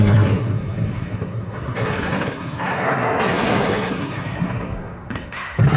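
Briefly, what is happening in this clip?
Battle-scene gunfire from rifles and submachine guns.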